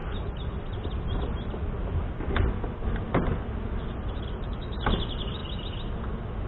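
Honey bees buzzing around an open hive, with three sharp wooden clicks as a hive tool pries frames loose in the brood box.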